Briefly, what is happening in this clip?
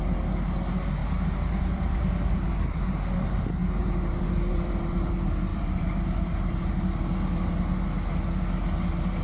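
Crane engine running steadily, with wind buffeting the microphone.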